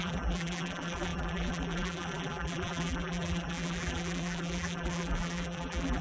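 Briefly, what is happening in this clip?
Two-stroke Irvine .53 glow engine of a Pulse XT 40 model plane running steadily in flight, heard from a wing-mounted camera with heavy wind rush over the microphone.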